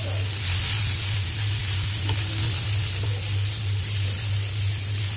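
Broken wheat, dal and vegetables sizzling in hot oil in a frying pan while being stirred and tossed with a spatula, over a steady low hum.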